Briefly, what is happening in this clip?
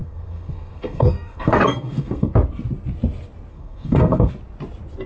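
Motorcycle tyre being worked over an alloy rim by hand with tyre levers: an irregular run of metal clinks and knocks, with a few longer scraping stretches as the rubber bead is pushed and levered over the rim.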